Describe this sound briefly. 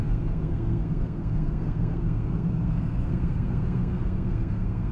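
Snowmobile engine running steadily on the trail.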